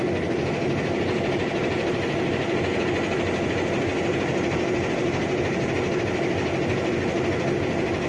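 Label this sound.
locomotive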